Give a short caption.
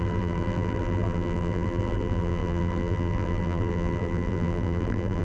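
Steady aircraft cabin drone, a constant engine hum with high whining tones over a rushing noise, as heard from aboard the aircraft filming from the air.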